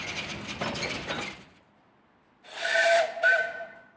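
A steam locomotive's whistle gives two short blasts near the end, the second shorter than the first. Before them, a rapid mechanical rattling stops about halfway through.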